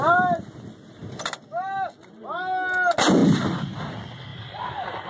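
M777 155 mm towed howitzer firing a single round: one sudden loud blast about three seconds in that dies away over about a second. Short shouted calls come just before it.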